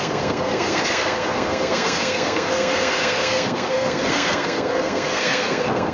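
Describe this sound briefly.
Intermodal freight train passing close by, its cars loaded with highway trailers and containers: a continuous rush of steel wheels on rail with a regular clickety-clack of wheels over rail joints and a steady ringing wheel tone.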